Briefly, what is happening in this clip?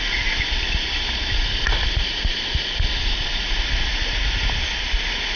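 Mountain stream running over rapids: a steady rush of water, with irregular low thumps and a few sharp knocks late on.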